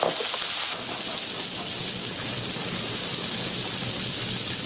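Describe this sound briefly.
A knife chops through a fish on a cutting board a few times.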